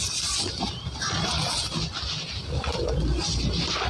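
Hands squeezing and crumbling dry cement powder: soft gritty rustling in a few bouts, with one sharp click about two and a half seconds in.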